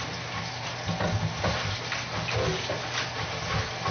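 Tap water running and splashing onto collard greens in a colander in the kitchen sink, with irregular splashes and leaf rustles as the greens are tossed and scrubbed in the rinse to get the grit off.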